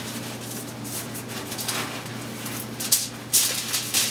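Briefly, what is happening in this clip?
Paper towel rubbing and rustling against a glass mason jar as it is wiped dry of spilled lamp oil.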